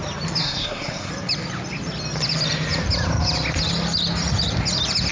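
Birds chirping in a chorus of short, high calls that grow busier about halfway through, over a low steady hum.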